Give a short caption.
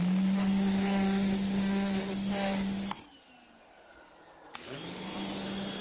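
Vacuum motor of a car-interior cleaning machine running in several short stretches, each starting with a rising spin-up into a steady hum, with short gaps between them. The last, longest stretch runs at a slightly higher pitch.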